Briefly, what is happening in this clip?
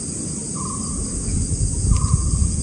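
Forest insects droning steadily at a high pitch.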